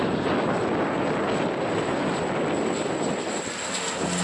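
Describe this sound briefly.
De Havilland Canada Dash 8-Q200's twin Pratt & Whitney Canada PW123 turboprops at take-off power. There is a loud rush of engine and propeller noise as it rolls and lifts off.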